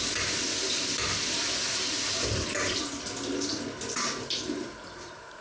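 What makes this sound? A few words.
water tap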